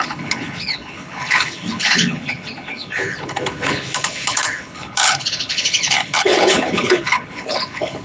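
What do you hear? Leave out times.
Irregular clicks and light knocks of an electric iron's plastic body being handled and seated onto its metal soleplate, with birds chirping in the background.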